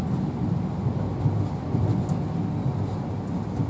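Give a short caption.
Running noise of a Class 43 HST (InterCity 125) train at speed, heard from inside a passenger coach: a steady deep rumble of wheels on the rails.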